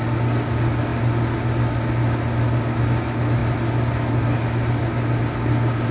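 Steady low mechanical hum with a constant pitch and no knocks or changes.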